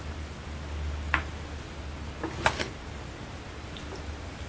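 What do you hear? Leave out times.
Close, quiet chewing and mouth sounds of a man eating, with scattered clicks and taps of chopsticks and a spoon against the food containers.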